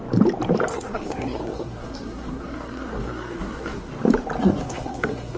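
Aquarium air bubbler bubbling in a small fish tank, a steady watery bubbling with a few short louder sounds about half a second in and near the end.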